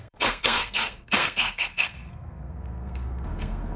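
Power wrench run in a quick series of short rattling bursts on the two 13 mm nuts holding the exhaust mount to the transmission, loosening them; a low steady hum follows.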